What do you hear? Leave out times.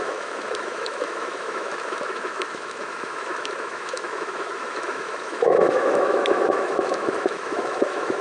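Underwater water noise.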